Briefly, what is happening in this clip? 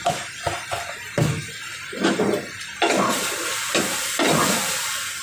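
Wooden spatula stirring pork in a metal cooking pot, with irregular knocks and scrapes against the pot.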